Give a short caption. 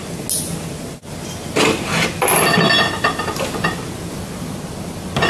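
Stainless steel pump parts and tools clinking and clattering on a table as they are handled.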